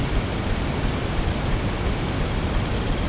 Soundscapes > Nature
Subject : Ambience recording of Gergueil, at the start of "Brame" season (Stags shouting). My uncle saw some that boars digged a fair bit around fields and so I was trying to record that. Date YMD : 2025 September 09 19h53 Location : Gergueil 21410 Bourgogne-Franche-Comté Côte-d'Or France. GPS = 47.23784608300959, 4.822730587340072 Facing NW. Hardware : Zoom H2n with a sock as a windcover. Held up in a tree using a Smallrig magic arm. Weather : Processing : Decoded the RAW MS, removing 1 gain on side channels. Trimmed and normalised in Audacity. Notes : That night, I recorded with 4 microphones around the village.